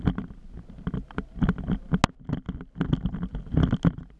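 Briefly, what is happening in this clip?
Movement noise from a camera carried along a rough dirt trail: dense, irregular knocks and rattles over a low rumble, with a faint high tone that comes and goes.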